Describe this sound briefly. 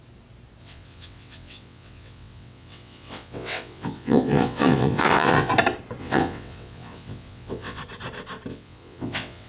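Hands working a combination square on a pine 2x4: the steel rule sliding and clicking in the square's head, with scattered small knocks.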